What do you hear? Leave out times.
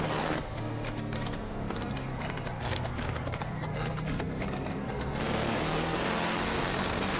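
Street car's engine and road noise heard from inside the cabin during a lap of a racing circuit, picked up by an over-sensitive microphone that makes it sound distorted.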